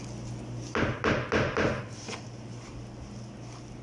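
Spoon knocking four quick times against a plastic mixing bowl, about a quarter second apart, about a second in, amid soft stirring of crumbly semolina dough. A low steady hum runs underneath.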